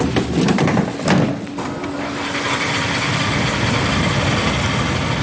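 Wind tunnel running: air rushing through the test section, building to a steady rush about two seconds in after a few knocks at the start.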